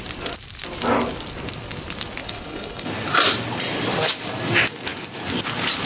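Large open flames burning with a steady rushing noise. There is one sudden loud burst about halfway through and a few smaller pops later on.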